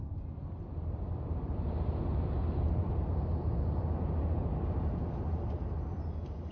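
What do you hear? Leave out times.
Steady low rumble of road and wind noise from a moving car, heard from inside the cabin.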